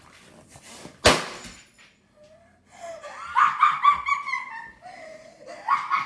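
A latex modelling balloon pops with a single sharp bang about one and a half seconds in, followed by a shriek and laughter.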